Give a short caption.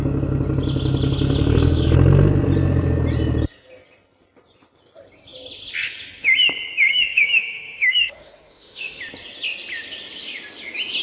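Small birds chirping and twittering.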